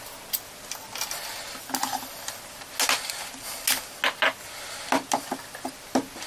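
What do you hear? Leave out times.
Scattered sharp clicks and taps of a white plastic MacBook MagSafe power adapter and its cable being handled and set down on a cutting mat.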